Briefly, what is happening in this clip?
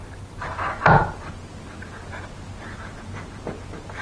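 Wooden spar crutch parts knocking and rubbing together as they are handled and slotted into each other. There are about eight sharp wooden knocks spread out.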